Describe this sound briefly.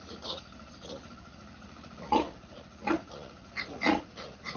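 Young piglet squealing in short, loud cries again and again while it is held upside down by its hind legs and castrated.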